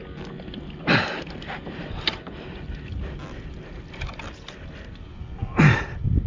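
Two loud splashes of water against a plastic kayak hull, about a second in and near the end, over the steady wash of wind and water around the kayak.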